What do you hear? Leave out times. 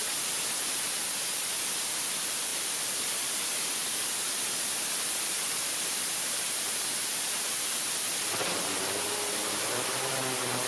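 75-tonne kerosene/liquid-oxygen rocket engine running at full thrust in a static hot-fire test, a steady, loud rushing noise.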